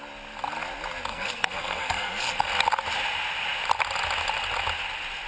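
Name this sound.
motorcycle engine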